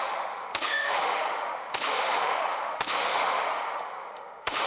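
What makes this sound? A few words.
pistol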